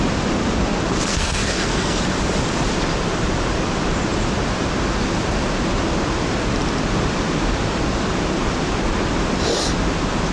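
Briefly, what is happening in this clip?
Steady rushing of river water flowing through a rocky pool, with a few brief whooshes.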